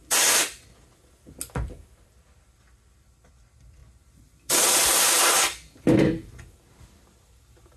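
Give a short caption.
Compressed-air glue spray gun spraying adhesive in bursts of steady hiss.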